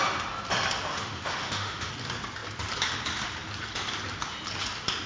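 Wooden nunchaku being spun and caught by hand, giving a string of irregular sharp clacks and taps, several a second.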